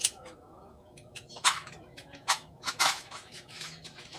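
A handful of sharp, irregularly spaced clicks and clacks from a hand riveter and a drill being handled and set into cut-plastic belt holsters.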